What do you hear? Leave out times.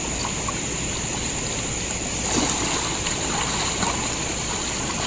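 Fast-flowing shallow river running over stones.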